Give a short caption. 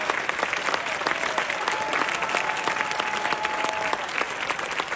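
A large audience applauding in a concert hall: dense, steady clapping from many hands that carries on at an even level throughout.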